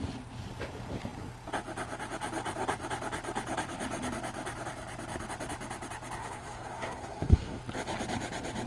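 Yellow colored pencil rubbing back and forth on drawing-pad paper in quick, repeated shading strokes. A single dull thump about seven and a half seconds in.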